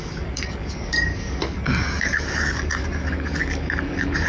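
Light, scattered clicks and taps of a paintbrush working wet bleed-proof white paint on a palette.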